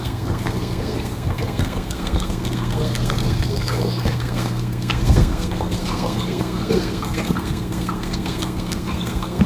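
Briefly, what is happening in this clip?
Small dog chewing a piece of beef jerky, with wet chewing and mouth sounds, and dog claws ticking now and then on a hardwood floor.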